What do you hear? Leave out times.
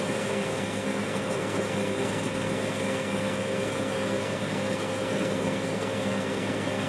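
John Deere 7780 self-propelled forage harvester running under load while chopping corn: its engine and cutterhead make a steady loud drone with several steady hum tones running through it.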